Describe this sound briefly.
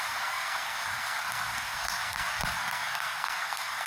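Audience applauding in a large hall.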